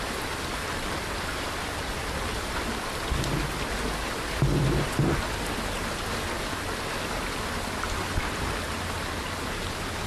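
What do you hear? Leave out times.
Steady rain with thunder.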